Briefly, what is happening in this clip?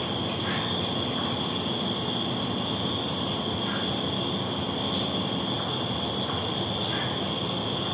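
Night insects chorusing: several steady high-pitched trills run on unbroken.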